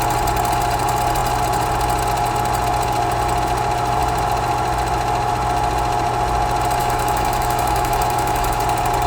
Sound effects > Other mechanisms, engines, machines
COMAv-Blue Snowball Microphone, MCU Projector, Film, 8mm, Super 8, Switch On, Run, Off Nicholas Judy TDC
Bell and Howell 8mm-Super 8 film projector switching on, running and switching off.
Blue-Snowball, fan, film, projector, run, switch-off